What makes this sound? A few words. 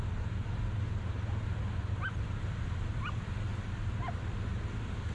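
bird calls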